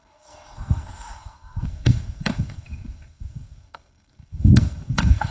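Sharp thuds and slaps of a football thrown in, striking goalkeeper gloves and the artificial turf: a handful of knocks, the loudest about four and a half seconds in.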